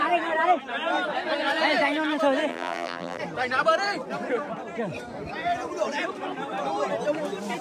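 Speech only: several people talking at once, a crowd's chatter.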